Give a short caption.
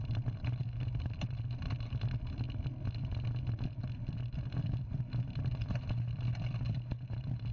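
Steady, loud rumble of wind and trail vibration picked up by a camera on a mountain bike's handlebars while riding fast down a dirt trail.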